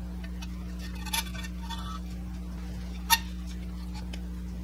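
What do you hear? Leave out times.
A few short clicks of steel axles and wheels knocking against the toy car's sandblasted steel body as they are fitted.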